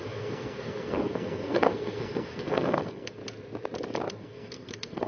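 Wind buffeting the microphone on a moving bicycle, in gusty swells. A steady hum runs under the first half, then a run of sharp ticks and clicks follows.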